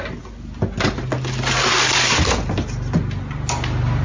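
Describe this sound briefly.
Unpacking noise: cardboard box flaps and packing rustling and bumping as a heavy metal cut-off saw is lifted out of its box and set down on the floor.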